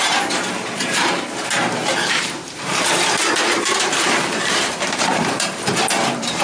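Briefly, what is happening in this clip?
Tangled wire mesh and scrap being pulled about by hand: irregular rattling, scraping and crunching with many sharp clicks.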